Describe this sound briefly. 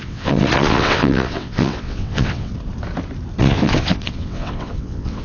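A loud thud as a cardboard box is shoved into a steel 55-gallon drum burn barrel.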